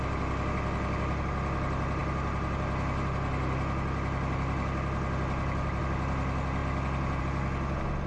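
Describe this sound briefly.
Large diesel engine of farm machinery running steadily, an unchanging low drone.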